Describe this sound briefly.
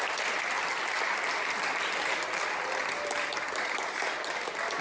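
Audience applauding steadily, a dense patter of many hands clapping.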